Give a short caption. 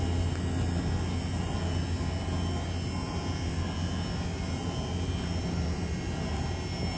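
SF-9324 mechanical vibrator humming steadily at a low pitch, driven at 87 Hz by a sine wave generator to shake a stretched string into standing waves.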